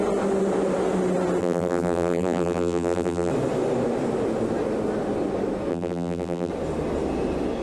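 Moscow Metro 81-717/714 ('nomernoy') train pulling into the station and braking. Its traction motor hum and the rolling noise of the wheels fall steadily in pitch and ease off as it slows to a stop.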